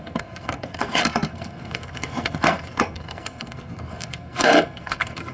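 Irregular clicks, taps and short rustles of hard plastic flashlight-housing parts and wiring being handled and pressed into place, with the sharpest clicks about two and a half and four and a half seconds in.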